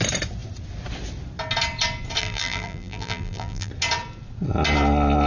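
Hand ratchet and socket working on a rusted exhaust flange bolt: a sharp click, then a couple of seconds of quick ratchet clicks. A brief steady hum comes about four and a half seconds in.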